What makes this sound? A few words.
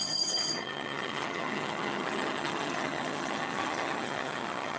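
tram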